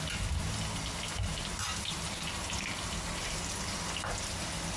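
Chicken pieces and curry leaves frying in oil in a non-stick wok, a steady sizzle, with a few light clicks and scrapes of a metal slotted spatula as they are stirred.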